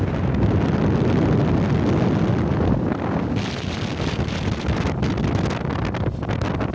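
Wind buffeting the microphone of a moving vehicle, a loud steady rush that gets hissier about three and a half seconds in.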